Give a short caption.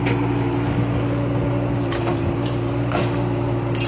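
Kubota K008 mini excavator's diesel engine running steadily while its bucket tears out bushes.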